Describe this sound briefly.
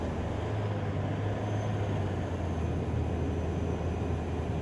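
Heavy military truck's diesel engine running under load as its wheels churn through a mud pit: a steady low engine drone under a constant hiss and splash of thrown mud and water.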